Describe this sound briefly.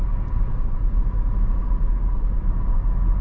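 A moving car's steady road and engine rumble, heavy in the low end.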